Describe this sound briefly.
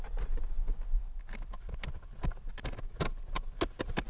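Plastic interior trim of a Toyota Prado being pressed back into place by hand.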